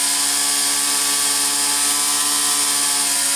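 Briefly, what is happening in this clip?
Hero Glamour motorcycle's single-cylinder engine held at raised revs, its exhaust blowing into a large balloon fitted over the silencer.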